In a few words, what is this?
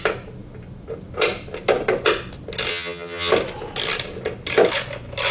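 socket driver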